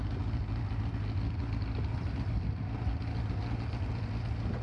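Yamaha 115 outboard motor running steadily at low speed, a low, even hum.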